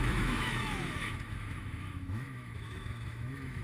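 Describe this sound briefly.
Snowmobile engine revving up and easing off in about four surges.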